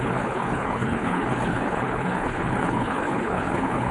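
Steady background hiss with a low, even hum underneath: room tone, with no other sound.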